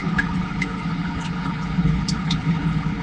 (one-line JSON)
{"title": "Brazo Oriental, Montevideo, Uruguay - casa de elsa, un canto de agua", "date": "2011-03-30 16:20:00", "description": "loveley dripping water in a cistern", "latitude": "-34.87", "longitude": "-56.17", "altitude": "30", "timezone": "America/Montevideo"}